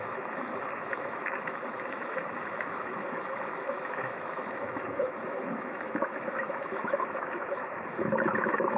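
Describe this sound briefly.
Underwater sound through a diving camera's housing.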